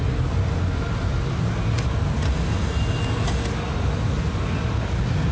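Steady low rumble of vehicle engines and road traffic on a city street, with two brief clicks about two and two and a half seconds in.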